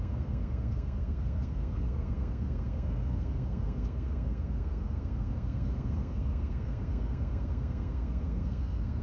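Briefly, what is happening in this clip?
Cabin noise inside a Boeing 717 landing: the steady low rumble of its two rear-mounted turbofan engines and the airflow, carrying on as the jet comes down and rolls along the runway.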